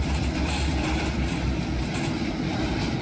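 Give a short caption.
Boeing 787's GEnx turbofan engines running at taxi power as the airliner rolls past. The sound is steady jet engine noise with a faint high-pitched whine.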